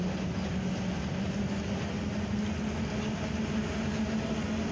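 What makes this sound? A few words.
vehicle engine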